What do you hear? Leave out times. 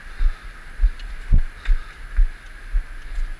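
Steady rush of a fast river, overlaid by irregular heavy thumps and knocks from footsteps and body-worn camera bumps as someone clambers down over rocks.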